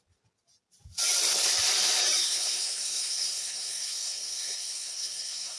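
Wet leafy greens dropped into a hot metal pot on a wood fire: a sudden loud sizzle about half a second in, loudest for about a second, then settling into a steady, slowly fading sizzle as the water on the leaves turns to steam.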